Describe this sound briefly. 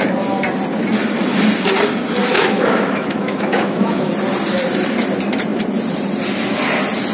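Glass panel of an Ilve Majestic oven door being handled and worked loose from its metal frame.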